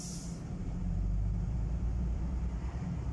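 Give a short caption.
Interior sound of a Van Hool NEW AG300 articulated city bus.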